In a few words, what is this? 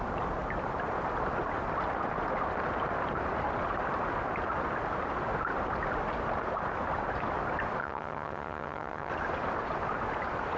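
thunderstorm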